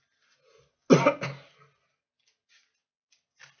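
A man coughing once, a short loud burst about a second in, followed by a few faint clicks.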